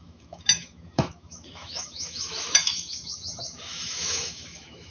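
A fork clicks against a bowl a few times, and noodles are slurped about four seconds in. In between, a rapid run of high chirps, about five a second, lasts nearly two seconds.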